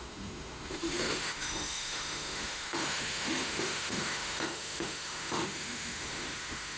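Garlic and onions sizzling in hot oil in a steel wok as they are stirred with a metal spatula, with a few sharp clicks of the spatula against the pan. The sizzle grows louder about half a second in and again around two and a half seconds in.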